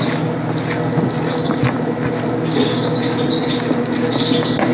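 A plastic spoon stirring flaked canned tuna with peas and carrots in a plastic container: faint, soft scraping and squishing, with a few light clicks of the spoon on the container, the loudest near the end.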